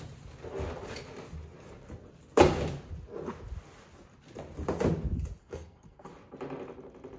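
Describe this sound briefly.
Cardboard refrigerator carton being pried and torn open along its stapled side seam: rustling and ripping cardboard broken by about five loud, sharp cracks and knocks as the panel is pulled off the staples.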